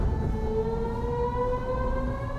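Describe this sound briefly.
Series 50 subway car's Mitsubishi Electric GTO-VVVF traction inverter whining as the train pulls away from a station.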